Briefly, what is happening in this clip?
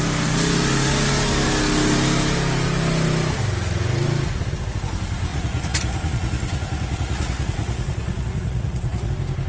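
Side-by-side buggy engine idling.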